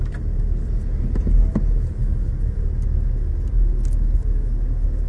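A few light clicks and clinks of hands working on hoses and fittings in a car's engine bay, reconnecting the vacuum hose to the brake booster, over a low steady rumble.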